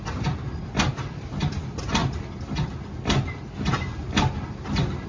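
Large antique stationary gas engine running slowly, its flywheel turning: a sharp exhaust beat roughly once a second, with lighter knocks between, over a low steady rumble.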